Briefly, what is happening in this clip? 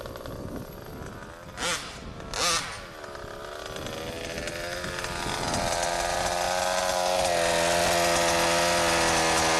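RCMAX 90cc two-stroke petrol engine in an HPI Baja RC car running loudly and steadily, heard close up from a camera mounted on the car.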